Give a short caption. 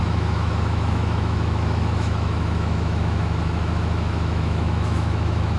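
Vehicle engine idling steadily.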